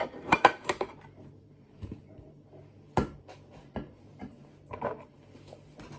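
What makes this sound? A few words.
serving utensils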